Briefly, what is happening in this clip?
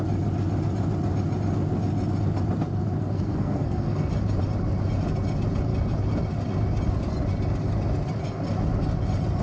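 Small engine of a rail cart (speeder) running steadily as the cart rolls along old railroad track, with a constant rattling from the wheels and frame.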